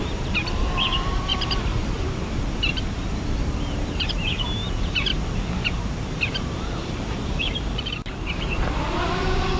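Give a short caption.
Small quadcopter drone (Hubsan Zino Mini Pro) hovering.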